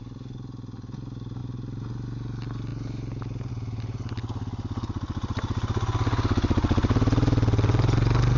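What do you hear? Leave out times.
Single-cylinder off-road motorcycle engine running.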